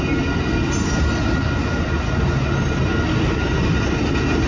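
Amtrak Superliner double-deck passenger cars rolling past close by: a steady rumble of wheels on rail, with faint, thin, high whining tones over it.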